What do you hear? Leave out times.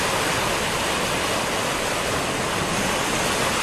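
Small sea waves breaking and washing up a sandy beach, the surf swelling and easing, with wind rumbling on the microphone.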